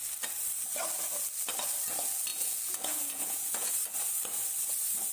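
Chopped onions sizzling in hot coconut oil in a pan, stirred with a steel spatula that scrapes and knocks against the pan again and again.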